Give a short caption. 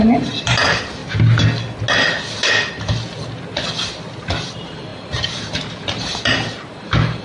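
Hand kneading soft rice-flour murukku dough in an aluminium basin: irregular metallic knocks and clinks as the hand and the gold bangles on the wrist strike the basin, with quieter stretches between.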